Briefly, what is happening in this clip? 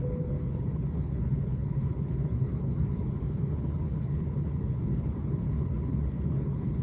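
Airbus A330-300 cabin noise at takeoff thrust from a seat over the wing: a loud, steady, deep engine rumble through liftoff and initial climb.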